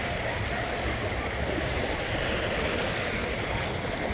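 Steady wind noise buffeting the microphone, mixed with small waves lapping at the shoreline.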